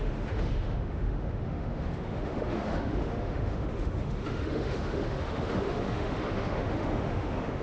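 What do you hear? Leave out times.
Small waves washing and lapping against the boulders of a rocky breakwater, with wind buffeting the microphone as a steady low rumble.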